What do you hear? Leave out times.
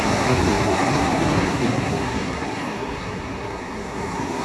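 Sea waves breaking and washing up a pebble beach, rising and falling in three long surges.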